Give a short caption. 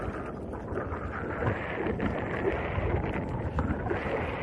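Wind buffeting a moving microphone over the even rumble of tyres rolling on a dirt trail, with small scattered ticks of grit and gravel, during a fast electric unicycle ride.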